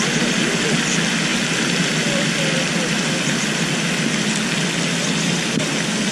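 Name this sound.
ambient noise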